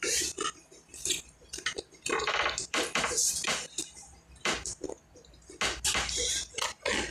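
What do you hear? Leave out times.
Close-up eating sounds: crunching bites and chewing of fried chicken, with clicks and clatter of utensils on a plate, in short irregular bursts.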